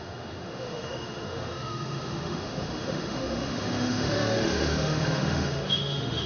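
Street traffic: a motor vehicle passes close by, its engine and road noise swelling to a peak about four and a half seconds in, with a steady low engine hum continuing after it.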